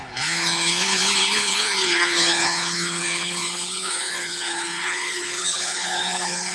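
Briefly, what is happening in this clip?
A 1/5-scale HPI Baja RC buggy's small two-stroke petrol engine running hard, its pitch rising and falling with the throttle and holding steady for stretches at high revs.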